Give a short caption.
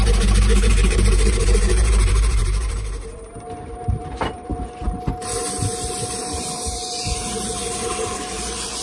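A wood lathe runs with a steady whine while a hand rubs against the spinning spiked cherry vase, making a rubbing hiss.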